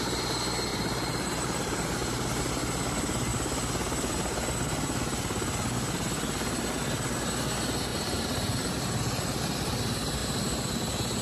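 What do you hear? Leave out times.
Aircraft turbine engine running: a steady loud rush with a thin high whine.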